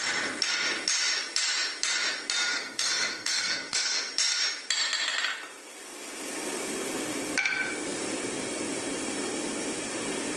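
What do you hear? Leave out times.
Hand hammer striking a slot punch driven into a red-hot steel axe blank on the anvil, punching the axe's eye.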